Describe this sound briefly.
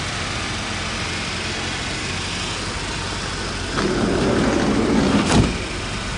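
Toyota Hiace van's engine idling steadily.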